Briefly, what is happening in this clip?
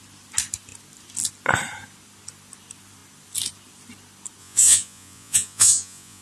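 Dual-pivot road-bike brake caliper being handled and squeezed by hand: about eight short, sharp clicks scattered over the stretch as the arms and parts snap back.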